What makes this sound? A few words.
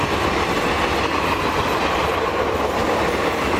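train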